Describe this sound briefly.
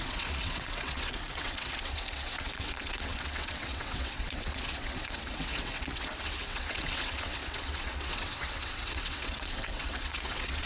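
Bicycle tyres rolling over a loose gravel path: a steady crackling crunch with many small clicks and rattles, over a low rumble of wind on the microphone.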